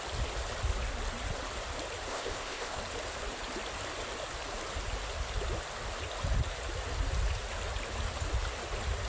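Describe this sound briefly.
Creek water flowing steadily over a shallow bed, an even rushing hiss. A few low thumps.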